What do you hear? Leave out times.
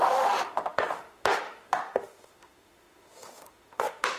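A knife scraping chopped onion across a cutting board, in several scratchy strokes.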